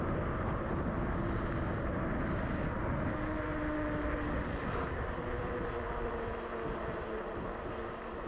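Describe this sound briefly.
ENGWE X24 fat-tyre electric bike riding offroad: steady wind on the microphone and tyres rolling over rough ground, with a whine that slowly rises and falls in pitch.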